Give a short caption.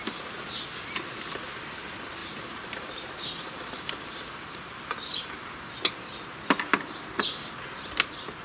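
Screws being undone from the plastic housing of a cordless lawnmower battery charger with a hand screwdriver: scattered small clicks and taps of the driver and plastic.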